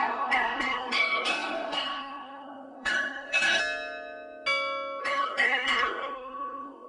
Verviers, Belgique - Verviers carillon
Recording of the Verviers carillon, played by Fabrice Renard. This is a poor instrument, needing a deep restauration.
Verviers, Belgium, 30 October 2012